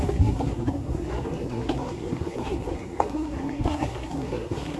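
A boat's motor running steadily, with an even hum under low rumble, and wind buffeting the microphone.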